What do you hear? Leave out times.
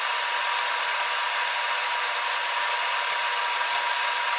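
Long-handled ratchet wrench clicking in short irregular runs, with metal tool clinks, as the camshaft cap bolts on a cylinder head are tightened.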